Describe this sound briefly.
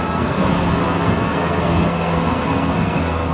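Wind buffeting the microphone over a steady low engine hum.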